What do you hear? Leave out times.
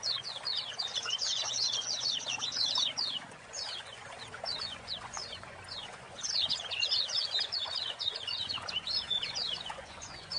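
Kecial kuning white-eyes giving a very busy run of 'ciak-ciak' chirps, many short falling notes in fast volleys that barely pause, over a steady hiss of running water.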